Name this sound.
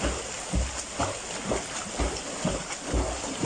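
splashing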